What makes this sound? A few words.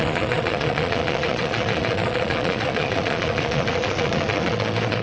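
hum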